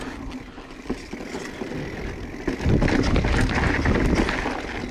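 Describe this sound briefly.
Mountain bike rolling over sandstone slickrock: wind rumbling on the microphone and tyre noise that swell and fade, with scattered clicks and rattles from the bike.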